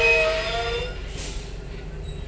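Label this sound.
train wheels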